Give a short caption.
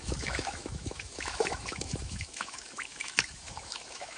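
Hands groping and splashing in shallow muddy water, with sloshing and squelching in uneven bursts.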